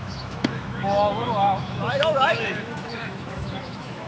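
A single sharp knock of a pitched baseball's impact a little over half a second in, followed by voices calling out from the field and sidelines in two short stretches.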